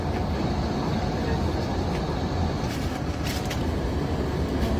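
Steady low rumble and hiss of an airliner's cabin noise, with a few faint clicks about halfway through and near the end.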